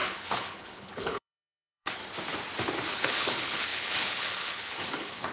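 Tissue paper and a paper gift bag rustling and crinkling with sharp crackles as a gift is pulled out and unwrapped, broken by a dead-silent gap of about half a second about a second in.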